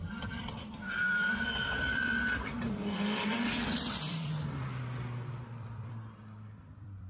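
Turbocharged 1.8 20-valve Mk1 Volkswagen launching hard on street tyres. The wheels spin with a steady high squeal for about two seconds while the engine revs, then the engine note drops in pitch and fades as the car pulls away.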